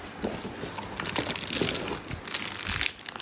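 Plastic shopping bags and plastic-wrapped groceries rustling and crinkling as they are handled, an irregular run of crackles.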